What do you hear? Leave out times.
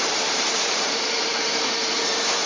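Multi-blade circular rip saw running and ripping boards, a loud steady machine noise with a sustained whine.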